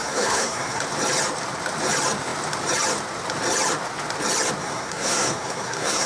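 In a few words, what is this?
hand file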